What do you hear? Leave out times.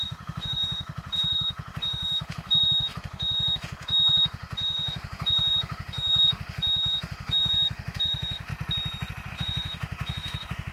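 A Hero motorcycle's small single-cylinder engine idling.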